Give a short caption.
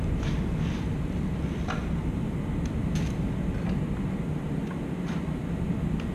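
Steady low machine hum with scattered clicks and knocks as a filament spool is unpacked and slotted into the material bay drawer of a Stratasys F123-series 3D printer.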